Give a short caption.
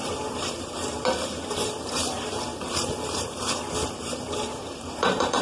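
Slotted spoon stirring and scraping browned ground sausage around a ceramic-lined pot, over a light sizzle of fat.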